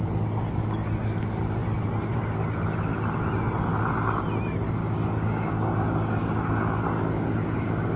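Military helicopter flying, a steady low drone of engine and rotors.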